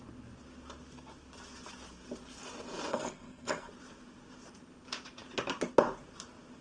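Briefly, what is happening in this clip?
Close, quiet handling of a hand-sewn book: the paper cover and pages rustle, with scattered light taps and clicks and a few louder rustles as the book block is turned and pressed.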